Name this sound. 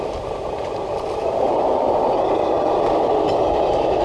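RC truck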